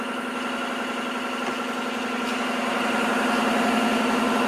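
Maruti Suzuki Alto 800's three-cylinder petrol engine idling steadily, heard from inside the cabin, growing a little louder in the second half.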